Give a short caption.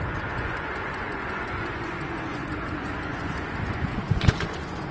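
Bicycle rolling along.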